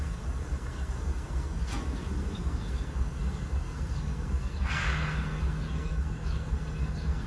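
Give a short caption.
CSX mixed freight train standing or barely moving, giving a steady low rumble.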